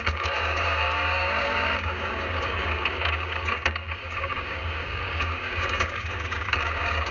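Vauxhall 2.0-litre four-cylinder engine of a Talbot Sunbeam rally car running hard on a stage, heard from inside the cabin, with a strong low rumble and a few sharp knocks about a quarter second, one and a half and three and a half seconds in.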